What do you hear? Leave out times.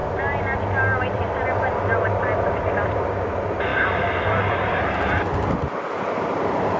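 C-130J Hercules' four Rolls-Royce AE 2100 turboprop engines and six-bladed propellers running at taxi power, a steady propeller drone with a low hum.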